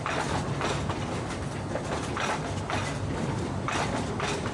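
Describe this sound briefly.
Narrow-gauge hopper wagons rolling slowly past, a steady low rumble with irregular clicks and clacks as the wheels cross the rail joints.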